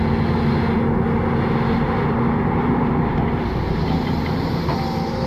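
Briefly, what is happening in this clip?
Diesel engine of a Volvo crawler excavator working under load, a steady drone that swells and eases as the machine dumps, swings and digs.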